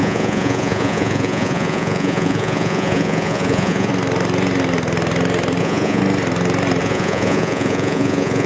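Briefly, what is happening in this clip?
Cobra MX460 SPC petrol rotary mower's 144cc engine running steadily under load while cutting grass and collecting it into the grass box.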